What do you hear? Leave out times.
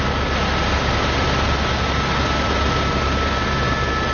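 Helicopter rotor and turbine engine running steadily in cruise, heard from inside the cabin: a constant deep drone with a thin, steady high whine over it.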